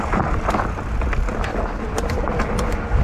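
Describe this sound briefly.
Mountain bike riding down a rough downhill trail: the tyres run over loose, bumpy ground and the bike rattles with many irregular sharp knocks and clatters.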